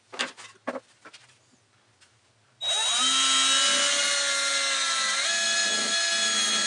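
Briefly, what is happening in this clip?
A few short knocks and scrapes.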